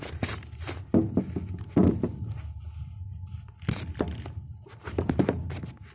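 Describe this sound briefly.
Irregular rustling, crinkling and clicking handling sounds, in scattered clusters.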